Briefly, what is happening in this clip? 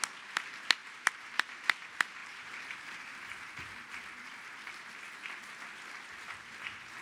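Audience applauding.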